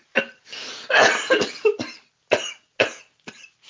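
A man coughing through hard laughter: a string of short coughs and laughing bursts, the longest and loudest about a second in.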